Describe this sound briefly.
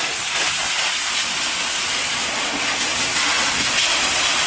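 High-pressure washer jet blasting water against a truck's fuel tank and chassis underside: a steady, loud hiss of spray on metal, with run-off splashing.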